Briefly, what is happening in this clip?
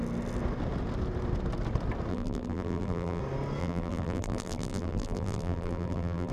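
Car engine heard from inside the cabin during a hard lap on a track. Its pitch climbs and drops several times as the car speeds up and slows for corners, over a constant rush of road and wind noise.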